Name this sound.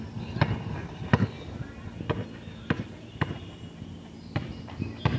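basketball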